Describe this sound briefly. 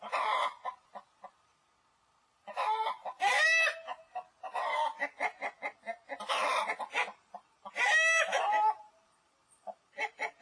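Chickens clucking in quick runs.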